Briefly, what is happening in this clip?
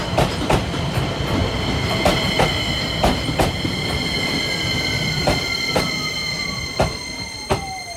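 Keisei electric train pulling away.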